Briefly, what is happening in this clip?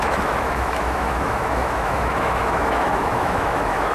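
Steady rolling noise of a bicycle ridden on a paved path: tyres on the surface and air rushing past the action camera's microphone.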